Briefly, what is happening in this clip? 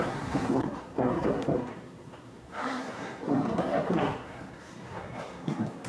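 After a short silence, the plastic front bumper cover of a 2003 Honda Civic is worked into place on the car, with uneven scraping and knocking of plastic against plastic.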